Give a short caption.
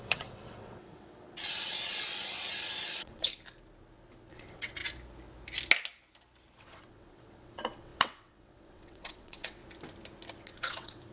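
Scrambled eggs being cooked in a frying pan: two loud bursts of hissing, and clinks and knocks of utensils and dishes against the pan.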